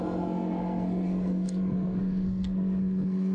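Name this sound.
motorboat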